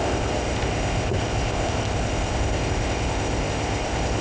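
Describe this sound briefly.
Shallow creek water running over rocks, a steady rushing noise.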